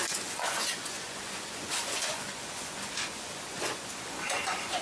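Scattered light clicks and knocks of parts being handled and set down around a PC tower case, with a small cluster of them near the end.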